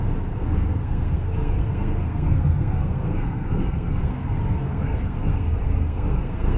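Diesel engine of a canal cargo barge (a Chinese 'putt-putt' boat) running as the boat passes close by, a steady low rumble.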